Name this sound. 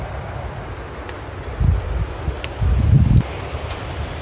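animal barking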